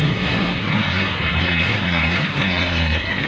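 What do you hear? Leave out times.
Vehicle engine running in slow stop-and-go traffic, heard from inside the cab, its pitch rising and falling a few times as it speeds up and eases off.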